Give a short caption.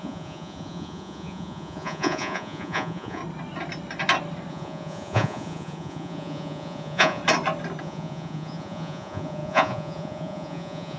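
XCMG excavator with a log grapple loading rubberwood logs.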